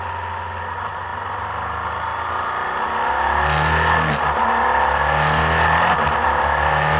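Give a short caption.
Motorcycle engine running under way, with wind noise over the camera.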